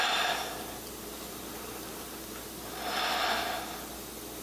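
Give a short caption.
A woman's slow breathing while she holds a yoga side plank: two long, soft breaths.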